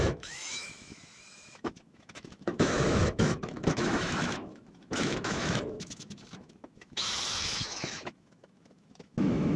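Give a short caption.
Cordless drill boring through the sheet-steel wall of a plasma table's water tray in short, choppy bursts.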